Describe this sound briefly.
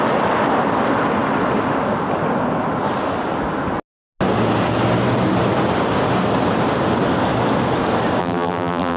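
Road traffic in a town street.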